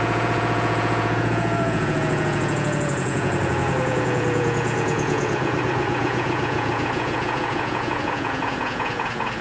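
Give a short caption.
Engine-driven generator running steadily.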